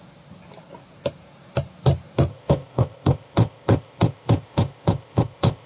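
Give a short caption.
Handle of a pair of scissors used as a hammer, knocking on a metal watch bracelet resting on a box to drive out a link pin.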